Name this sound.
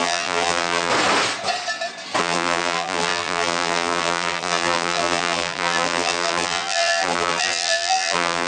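bells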